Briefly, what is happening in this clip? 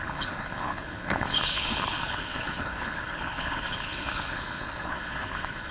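Electric go-kart driving on an indoor track: a steady high whine and hiss.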